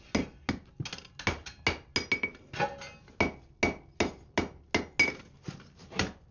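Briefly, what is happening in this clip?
Hand-hammer blows on red-hot steel on an anvil, driving a handled hot-cut chisel, with the anvil ringing on each strike.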